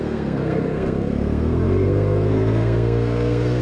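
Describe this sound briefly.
Icebear Maddog scooter's 50cc GY6 four-stroke single running at a steady high pitch while cruising.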